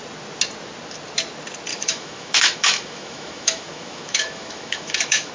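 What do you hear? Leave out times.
Light, irregular metallic clicks, a dozen or so, of steel latch needles being lifted out of a circular sock machine's cylinder slots and clinking together in the hand.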